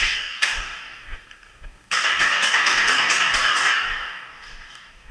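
Airsoft guns firing: a sharp crack about half a second in, then a burst of rapid shots with a hissing rattle lasting about two seconds and dying away in the hall's echo.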